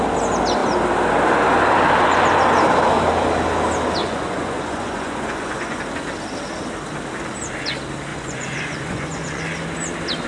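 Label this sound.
birds and traffic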